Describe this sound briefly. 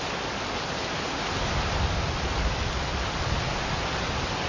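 Steady rain of a thunderstorm pouring onto a wet paved patio.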